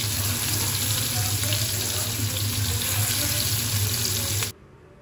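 Prawns frying in hot oil in a frying pan: a steady sizzle that cuts off suddenly about four and a half seconds in.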